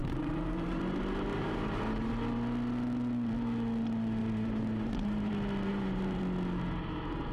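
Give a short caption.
Motorcycle engine running hard on a race track, heard loud and close through a camera mounted on the bike, with constant wind and road noise.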